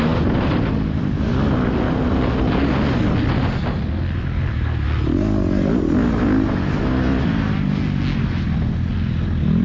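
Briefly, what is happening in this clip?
Motocross bike engines revving up and down over and over as the bikes race, the pitch climbing and dropping with each gear change and throttle.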